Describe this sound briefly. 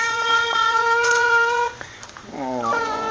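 Infant crying.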